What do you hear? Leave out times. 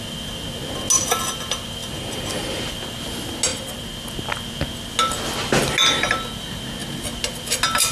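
Scattered light metal clinks and taps, some briefly ringing, as a steel straightedge and metal engine parts are handled against the pulleys and alternator bracket while pulley alignment is being checked.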